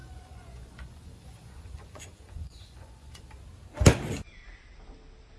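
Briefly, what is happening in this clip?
Kawasaki Binter Merzy (KZ200) single-cylinder motorcycle being kick-started.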